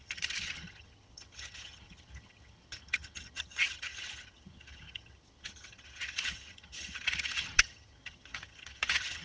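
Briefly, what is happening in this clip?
Creek water sloshing and splashing against a GoPro's waterproof housing as it is pushed through the shallows, heard muffled through the housing. A faint steady hiss first.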